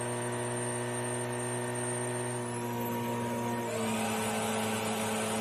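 Jimmy JV63 cordless stick vacuum running, its floor-brush motor humming under a high whine. The whine steps up in pitch about two and a half seconds in, a rush of air grows louder about four seconds in, and near the end both wind down as it is switched off.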